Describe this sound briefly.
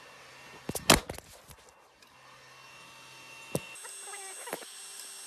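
Creality Ender 5 Pro 3D printer's stepper motors whining as it begins CR Touch auto bed levelling. The whine changes pitch in steps as the axes move, with a few short rising chirps.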